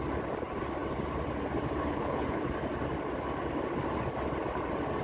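Steady rumble of a moving road vehicle, tyre and engine noise at an even pace, with one brief click about halfway through.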